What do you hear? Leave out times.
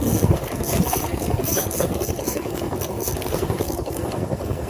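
Steady low hum of a boat engine over wind and water noise.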